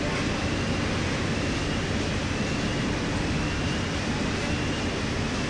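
Loud, steady industrial roar of steel-plant machinery at a ladle of molten steel under a ladle refining furnace hood. A faint whine climbs in pitch and starts over every two to three seconds.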